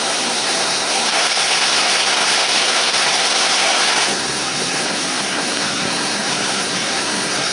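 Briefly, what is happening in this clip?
Waterfall rushing steadily over tiered limestone cascades.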